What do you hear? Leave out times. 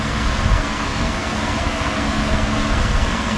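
Steady hum and hiss of a running ventilation fan.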